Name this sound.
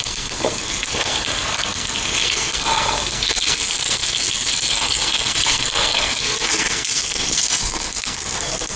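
sizzling meat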